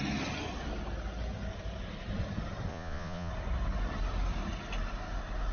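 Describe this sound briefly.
Road traffic going by on a town street, with a low rumble of wind on the microphone.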